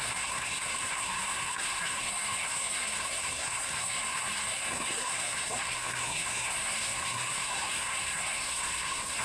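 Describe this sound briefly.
Steady hiss of a portable gas stove's burner with an aluminium pot cooking on it.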